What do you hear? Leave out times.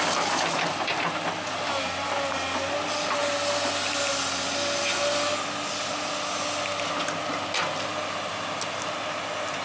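Komatsu PC200LC-8 crawler excavator tracking over gravel with its six-cylinder diesel running.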